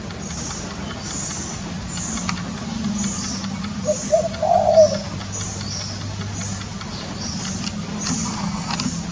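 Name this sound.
dove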